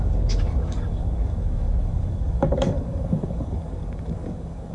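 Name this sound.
squirrel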